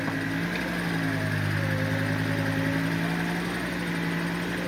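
Off-road competition buggy's engine running steadily in a muddy pit, with a fainter whine that slowly wavers up and down in pitch above it.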